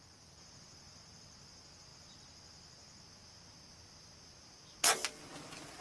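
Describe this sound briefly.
A steady high-pitched insect chorus.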